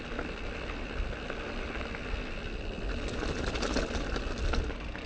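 Fat bike rolling along a gravel Land Rover track: a steady tyre rumble with chain and frame rattles and a few sharp clicks, and wind buffeting the microphone.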